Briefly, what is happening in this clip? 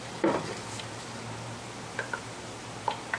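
Light clicks and taps at irregular intervals, from thin plastic paint cups and wooden craft sticks being picked up, tipped and set back down on a wooden board.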